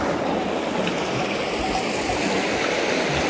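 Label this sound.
stream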